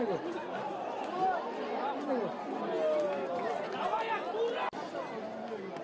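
Many overlapping voices calling and shouting at a football match, with pitches rising and falling over one another. The sound drops out for an instant about four and a half seconds in.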